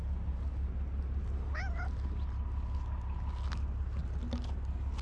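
Steady low rumble of an idling engine. About one and a half seconds in comes one brief call that wavers in pitch.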